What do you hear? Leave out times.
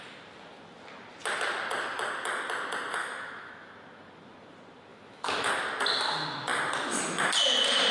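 Table tennis ball clicking off paddles and table in quick rallies, in three bursts of rapid strikes with short pauses between, each fading away in the hall.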